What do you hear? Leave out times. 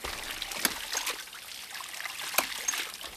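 A 1-inch hydraulic ram pump running.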